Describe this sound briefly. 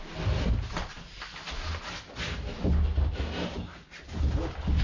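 A large drywall sheet being handled and stood up: the board scrapes and rubs as it is shifted, with several dull thumps as it knocks against the floor and wall.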